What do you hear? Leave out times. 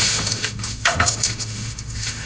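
Small clicks, ticks and rubbing of spark plug wires and their rubber boots being handled and pressed into place on a V8's plug wire set.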